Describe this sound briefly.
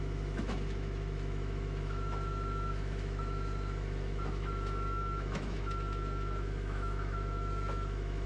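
Heavy vehicle engine running steadily.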